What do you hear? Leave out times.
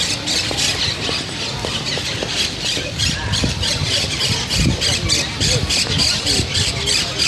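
A flock of birds squawking continuously.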